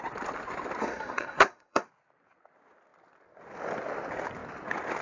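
Two shotgun shots from a 28-gauge, less than half a second apart, about one and a half seconds in. Before them and again from about three and a half seconds in, leaves of a beet crop rustle as someone walks through it.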